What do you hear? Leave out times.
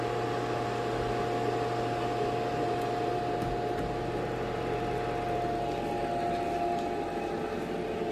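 Electric food dehydrator (Presto Dehydro) running steadily, its fan giving an even hum with a faint steady tone, while apple slices dry on its trays.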